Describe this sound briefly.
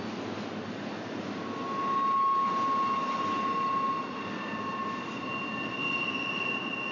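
BNSF intermodal freight train's cars rolling past with a steady rumble and clatter, and long high-pitched wheel squeals on and off.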